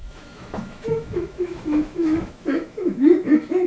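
A man laughing softly: a quiet, wavering voice from about a second in that breaks into a run of short chuckles near the end.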